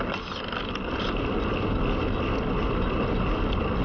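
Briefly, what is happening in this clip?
Steady loud rush of wind over the microphone, with tyre and road noise, from a Specialized Tarmac Sport road bike ridden at speed.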